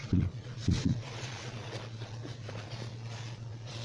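Three low thumps in quick succession about a second in, with light rustling, as a car seat and its fabric cover are handled. A steady low hum runs underneath.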